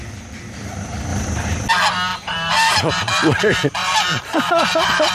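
A flock of domestic geese honking: many overlapping calls that start suddenly about one and a half seconds in and keep going.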